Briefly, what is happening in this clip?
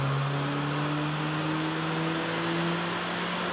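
Mercedes-AMG A45 4Matic's turbocharged 2.0-litre four-cylinder, heard through a Scorpion cat-back exhaust, pulling up through the revs under load on a rolling-road dyno. Its pitch climbs slowly and evenly.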